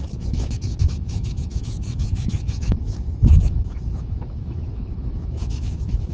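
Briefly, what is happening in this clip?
Aerosol can of flat black spray paint being shaken.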